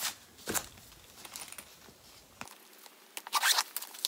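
Clear plastic packaging of a bed sheet set rustling and crinkling as it is handled: a few short rustles early, then a quick flurry of sharp crinkles about three and a half seconds in.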